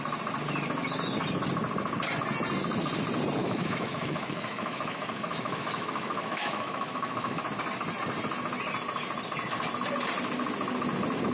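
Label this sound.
tractor engine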